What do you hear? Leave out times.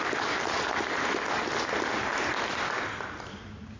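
Congregation applauding.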